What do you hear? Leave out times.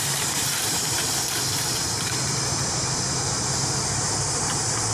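Steady high-pitched drone of an insect chorus in forest.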